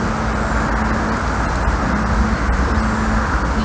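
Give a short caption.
Steady outdoor wind noise rumbling on the microphone, with a faint low hum that comes and goes.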